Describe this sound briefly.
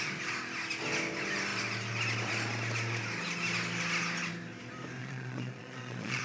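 Film soundtrack: sustained low pitched notes under a dense harsh hiss.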